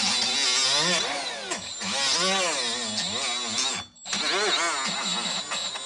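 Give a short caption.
Power tool with a wire wheel scouring rust off a steering knuckle's hub and caliper-bracket surfaces, with a gritty scraping hiss. Its motor pitch rises and falls over and over as it is pressed on and eased off.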